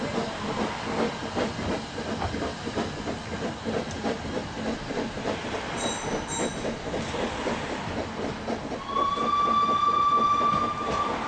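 Narrow-gauge steam locomotive working a train, its exhaust beating in a quick, even rhythm, with its whistle blowing one long steady note about three-quarters of the way through.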